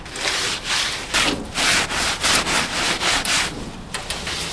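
Wadded paper towel rubbed in quick back-and-forth strokes across a hot gas grill grate, a rasping wipe about three strokes a second.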